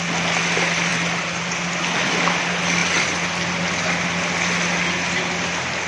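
Steady hiss of rain and floodwater with the constant low hum of a vehicle engine running.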